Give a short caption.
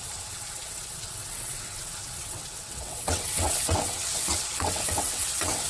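Sliced onions, tomatoes and green chillies sizzling in hot oil in a metal kadai, with a steady frying hiss.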